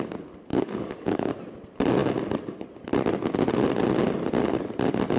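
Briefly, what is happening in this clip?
Daylight fireworks: salvos of small aerial reports going off in quick succession, many sharp bangs crowding together.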